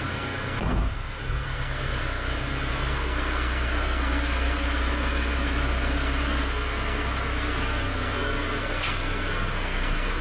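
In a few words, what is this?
car door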